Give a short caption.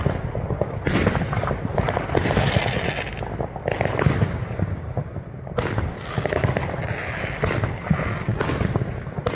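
Fireworks going off.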